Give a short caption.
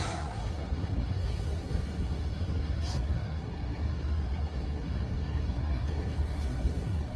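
Steady low outdoor rumble, like wind on the microphone.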